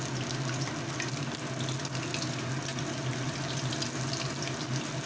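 Soybean kofta balls deep-frying in hot oil in a kadai: a steady bubbling sizzle with faint crackles, over a steady low hum.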